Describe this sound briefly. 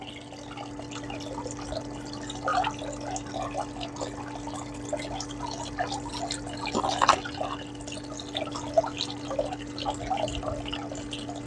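Water trickling and dripping through a Goldbox gold concentrator running at low pressure, over the steady hum of its small water pump.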